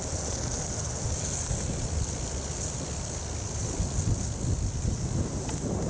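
Steady wind noise buffeting the microphone during a bicycle ride on a gravel road, a low rumble with a hiss, mixed with the tyres on the gravel.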